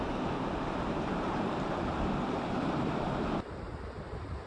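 Steady rushing of fast river current over rocks at the water's edge. About three and a half seconds in it drops abruptly to a quieter, softer wash of water and wind.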